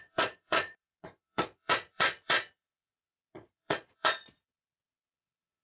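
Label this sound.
hammer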